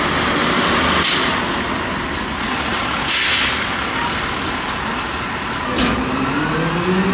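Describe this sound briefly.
Garbage truck's diesel engine.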